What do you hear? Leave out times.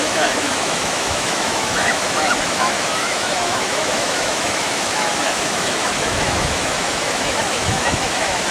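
Surf breaking on a sandy beach, a steady rush of waves, with faint voices talking nearby.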